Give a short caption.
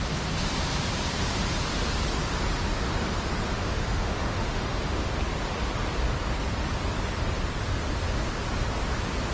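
Steady rushing noise of a tall waterfall, the water dropping about 50 metres into its pool.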